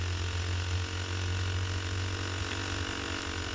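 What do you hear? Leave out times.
Racing kart engine, a Rollin Dirty Racing build, running hard at speed.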